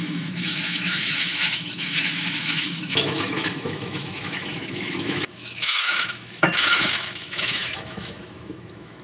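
Kitchen tap running into a pot for about five seconds while rice is being washed, the sound deepening partway through as the water fills the pot, followed by three short, louder bursts of splashing water.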